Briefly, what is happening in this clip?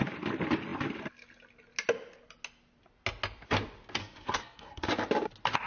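Ice cubes clinking into a glass jar.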